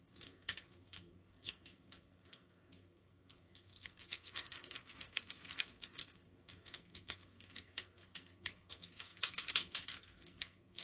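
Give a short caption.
Lock pick rake scrubbing rapidly over the pins inside a small padlock's keyway, making fast metallic scratching and clicking.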